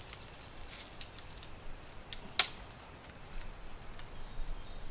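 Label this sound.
sticks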